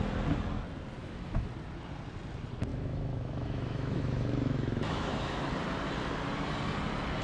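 Road traffic: motor vehicle engines running steadily. The noise drops abruptly about half a second in and comes back up around four and a half seconds in.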